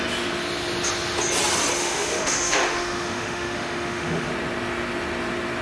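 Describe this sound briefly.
Web slitting machine running: a steady machine hum with a couple of constant tones over a rushing noise, and a few light clicks and knocks scattered through it.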